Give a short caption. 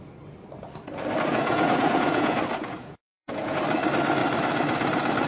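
Electric domestic sewing machine stitching through cotton kurti fabric and a buckram neck facing.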